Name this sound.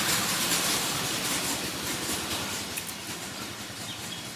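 cast net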